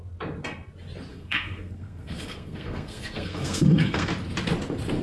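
Snooker shot: a sharp knock of cue on ball about half a second in, a crisp ball-on-ball click about a second later, then lighter ticks of balls rolling and a heavier thud near four seconds.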